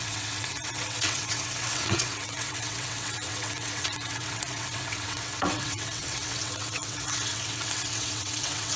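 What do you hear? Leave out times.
Pepper chicken frying in a nonstick wok with a steady fine sizzle as it is cooked dry. A wooden spatula stirs it, knocking against the pan now and then.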